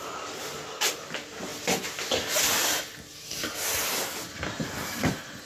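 Handling noise from a phone being moved about: rustling with a few sharp clicks and knocks.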